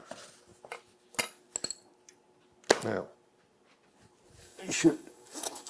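Metal bookbinding tools, a steel straightedge and knife, clicking and clinking as they are handled and set down on the bench: a few separate sharp clicks, one with a short metallic ring, and a louder knock about three seconds in.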